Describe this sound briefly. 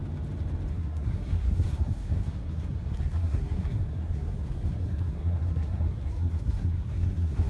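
Steady low rumble of a vehicle's engine and tyres heard from inside the cab while driving a rough single-track road.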